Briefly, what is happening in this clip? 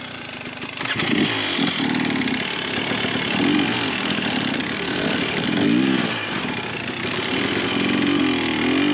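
KTM XC 300 TBI single-cylinder two-stroke dirt bike engine blipping and revving up and down at low speed through tight woods.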